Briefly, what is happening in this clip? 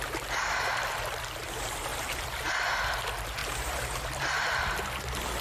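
A woman breathing deeply and audibly, in through the nose and out through the mouth.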